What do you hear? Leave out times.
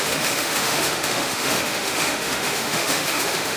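Hailstones and rain falling hard, a steady dense patter and clatter of many small impacts on the ground and nearby surfaces.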